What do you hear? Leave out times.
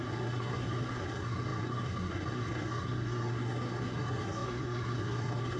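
A steady, unchanging mechanical hum made of a few fixed tones, with no rise or fall in pitch.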